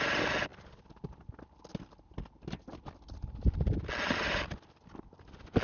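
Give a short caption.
A trailer winch hauling a motorless VW Golf Mk2 up onto a car trailer.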